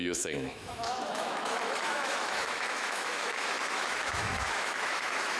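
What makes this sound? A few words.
applause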